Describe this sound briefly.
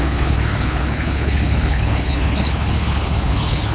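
Heavy diesel engines of earthmoving machinery running under load, the engine note rising and falling.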